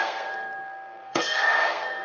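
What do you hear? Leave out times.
Taurus 85 Ultra Lite .38 Special revolver firing at steel targets.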